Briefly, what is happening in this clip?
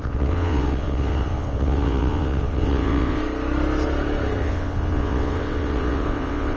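Motorcycle engine running steadily under way at an even road speed, heard close from the rider's seat, its pitch drifting slightly, with a steady rush of road noise.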